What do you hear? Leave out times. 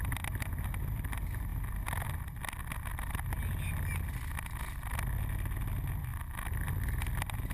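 ATV engine running loud while riding a muddy trail, its pitch rising and falling with the throttle, with jolts and knocks from the rough ground.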